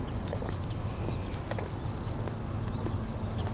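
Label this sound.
insects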